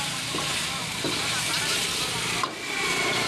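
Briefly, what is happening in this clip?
Chicken pieces sizzling in a hot wok while a metal ladle stirs and scrapes through them, with a few sharp clinks of the ladle against the pan.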